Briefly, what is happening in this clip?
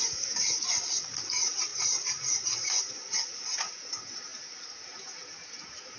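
A metal spatula scraping and clinking against an aluminium kadai while onions and spices fry in oil.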